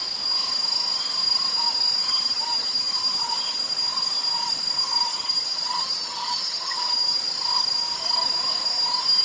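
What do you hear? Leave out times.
Steady chorus of insects.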